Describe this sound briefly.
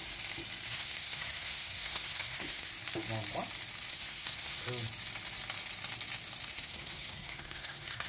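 Egg fried rice with chopped pork sausage sizzling in a frying pan, with a steady frying hiss while a wooden spatula stirs and scrapes the rice around the pan.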